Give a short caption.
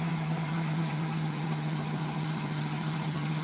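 Electric sanding machine running continuously while smoothing a plastic-welded motorcycle side cover, its motor pitch rising and falling slowly several times.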